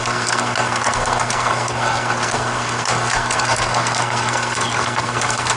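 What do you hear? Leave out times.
Model train running on the layout's track: a steady low electric hum under irregular clicking and clacking of small wheels over the rail joints.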